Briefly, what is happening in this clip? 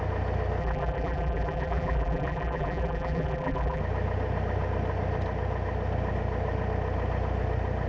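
Piper Warrior's four-cylinder Lycoming O-320 engine and propeller running steadily at low taxi power, heard from inside the cockpit.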